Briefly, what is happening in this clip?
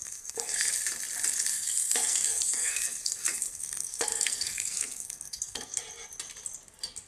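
Metal spoon scraping and clinking against a kadai as cashews frying in ghee are stirred and scooped out, with the ghee sizzling.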